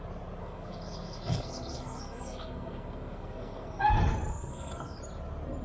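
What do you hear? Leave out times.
A hard plastic cooler being shifted and set down in an SUV's cargo area.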